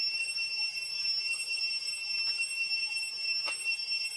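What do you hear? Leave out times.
Cicadas droning: a steady, shrill, unbroken whine that holds one pitch.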